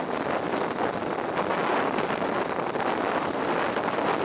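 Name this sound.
wind noise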